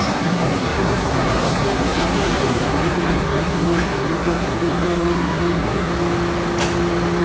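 Street traffic noise as a city bus and a trolley car pull away through the junction, under a constant mechanical hum with a few faint ticks.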